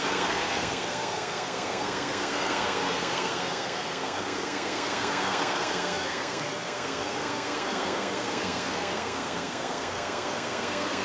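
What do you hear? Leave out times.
Shark Navigator upright vacuum running over carpet and picking up crunchy grit embedded in the pile.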